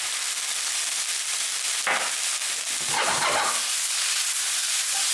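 Sliced onions and spring onions sizzling in hot oil in a frying pan. There is a sharp knock about two seconds in. About a second later the pan is shaken and the vegetables toss and rattle in it, and the sizzle then runs a little louder.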